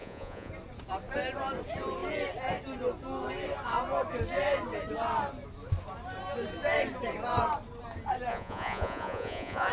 Mons, Belgium - K8strax race - Leaving the Mons station
After an exhausting race, our scouts are leaving us and going back home, sometimes very far (the most is 3 hours by train, the normal path is 1h30). Here, the 1250 scouts from Ottignies and near, are leaving using the train we ordered for us. Everybody is joking, playing with water in the wc, and activating the alarm system. Hüüh ! Stop boys ! At the end, train is leaving. At 10:47 mn, we can here the desperate station master saying : They are gone !!!